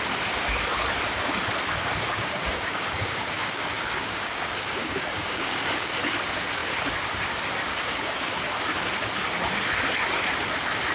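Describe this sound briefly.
Steady rain falling: an even hiss with a few scattered small ticks of drops.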